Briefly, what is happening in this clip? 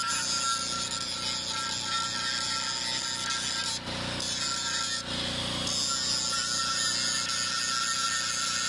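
Angle grinder running steadily with its disc ground against a square steel tube, throwing sparks.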